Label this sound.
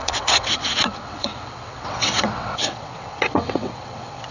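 food preparation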